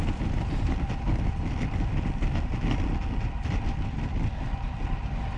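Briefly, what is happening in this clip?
Steady low rumble of wind and road vibration on a bicycle-mounted action camera's microphone as a road bike climbs on rough asphalt, with a faint steady hum and a few short clicks.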